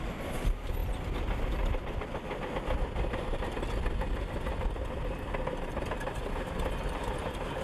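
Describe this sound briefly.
Diesel engines of heavy earthmoving machinery running steadily.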